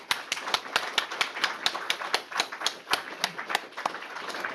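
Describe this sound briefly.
A small audience applauding.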